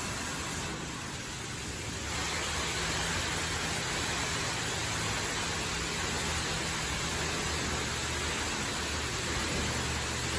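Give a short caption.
Touchless car-wash gantry spraying high-pressure water over a car: a steady hiss of spray with a low machinery hum underneath.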